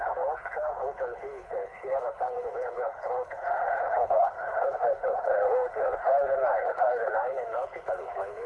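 A voice talking over HF radio, heard through the transceiver's speaker, with the thin, telephone-like sound of single-sideband voice reception.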